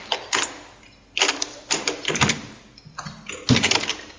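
Computer keyboard keys clicking as code is typed, in three short runs of keystrokes with brief pauses between.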